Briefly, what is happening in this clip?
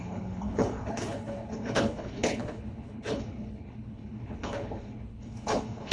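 Socket ratchet or wrench working a nut on the go-kart's solenoid mount: short metallic clicks and clinks in irregular strokes.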